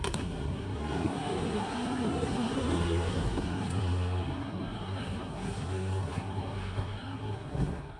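Steady low motor hum, swelling a little around the middle and easing off near the end, with a short click just after it begins.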